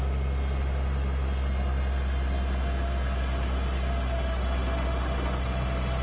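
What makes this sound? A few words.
loader engine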